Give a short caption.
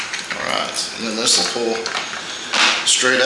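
Light scattered clicks and taps of a hex key and plastic motorcycle tail bodywork being handled while the rear turn-signal wiring is pulled out, opening with one sharp click.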